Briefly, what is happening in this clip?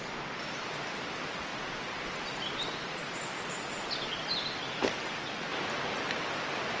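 A river rushing steadily.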